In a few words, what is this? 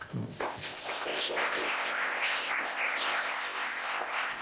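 applause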